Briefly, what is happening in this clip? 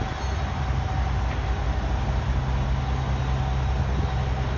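A heavy diesel engine idling steadily with a low hum.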